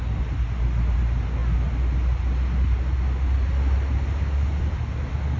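Wind buffeting the microphone with a steady low rumble, over the even hiss of surf.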